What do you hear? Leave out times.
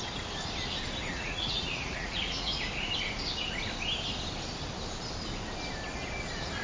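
A dense chorus of many songbirds chirping and trilling without a break, over faint steady background noise.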